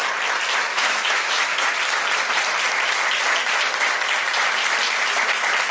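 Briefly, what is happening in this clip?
A small seated audience applauding steadily, many hands clapping at once at an even level throughout.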